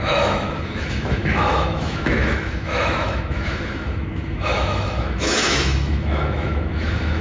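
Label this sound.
breathing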